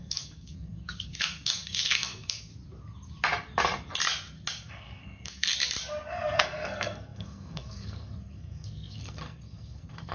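Clear packing tape being pulled off its roll in short, sharp rips and wound tightly around an aluminium pipe. The rips come in quick irregular bursts, thicker in the first half and fewer toward the end.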